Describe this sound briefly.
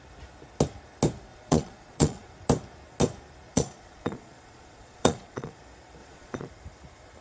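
Hand hammer forging red-hot coil-spring steel on a round steel block anvil.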